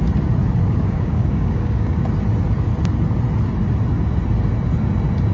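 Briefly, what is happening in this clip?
Steady low rumble of a Boeing 737 MAX 8's engines and airflow heard from inside the passenger cabin during the approach with flaps extended, with faint steady tones above the rumble.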